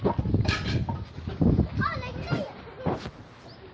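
Indistinct voices with scattered knocks and clicks; no engine is running.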